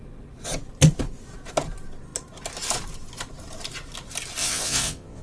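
Hands handling and opening a cardboard trading-card box: a sharp click about a second in, then short bursts of rustling and scraping of cardboard and foil wrapping.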